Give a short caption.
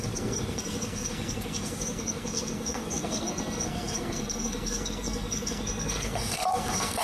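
Beagle puppy chewing a small plastic bottle: crackling, crunching plastic.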